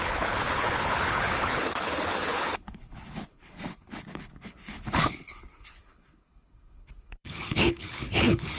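A small creek waterfall running steadily for about three seconds, cutting off sharply; then a few light clicks and rustles; then a folding pruning saw cutting through a dead log in about four quick strokes near the end.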